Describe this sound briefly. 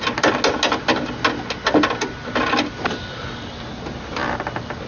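Quick clicks and rattles of plastic wiring connectors and trim being handled and pressed into place in a car's trunk lid, in three bouts.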